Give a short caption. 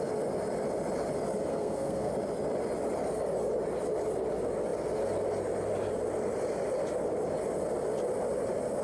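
Two propane torch burners firing into a small crucible furnace with a steady rushing noise, heating silver to melt.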